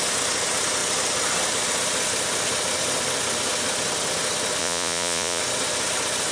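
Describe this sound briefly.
The 3.7-litre V6 of a 2007 Jeep Grand Cherokee idling steadily, its idle speed held high by a vacuum leak at an O-ring in a tube.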